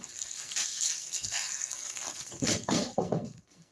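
Plastic packaging rustling and crinkling as items are handled and pulled out of a cardboard shipping box, with a few short louder rustles near the end before it goes quiet.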